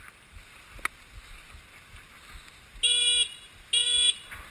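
A motorcycle's electric horn tooting in short, equal beeps about a second apart, starting about three seconds in. A single sharp click about a second in.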